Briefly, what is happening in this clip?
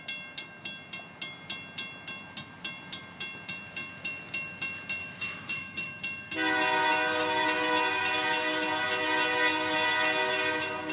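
Railroad crossing's WCH mechanical bell ringing in a steady, even stroke rhythm as the crossing is activated.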